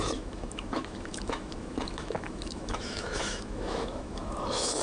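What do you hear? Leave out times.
A person eating close to the microphone: a steady run of wet chewing clicks and crunches, broken by four louder slurps.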